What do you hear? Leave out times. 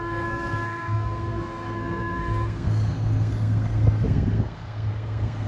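Wind buffeting the phone's microphone by the river, with a low steady hum underneath that swells and fades.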